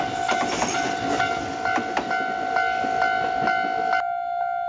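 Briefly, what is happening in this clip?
Level crossing warning bell ringing steadily the whole time.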